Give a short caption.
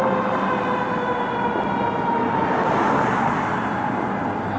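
Fire engine siren sounding while the truck responds.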